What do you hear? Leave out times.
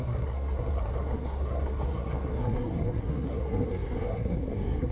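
Motorcycle engine running under way, a steady low rumble mixed with wind rush.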